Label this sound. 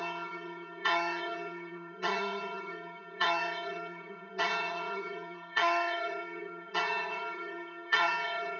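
church bell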